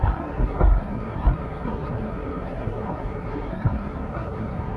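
A vehicle driving along, with steady road noise and several low thumps of wind buffeting the microphone, the loudest about a second in.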